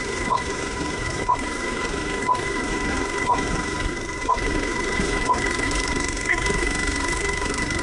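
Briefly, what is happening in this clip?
Vintage film-projector rattle running steadily under a countdown leader's beeps.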